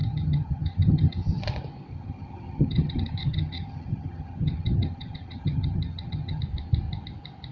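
iPad on-screen keyboard ticking once per key press, in quick runs of about seven ticks a second, the longest and most even run in the second half. Dull fingertip taps on the glass screen sound underneath.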